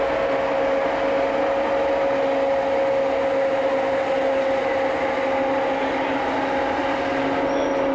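A steady machine hum with a constant mid-pitched tone and a lower tone beneath it, holding level throughout.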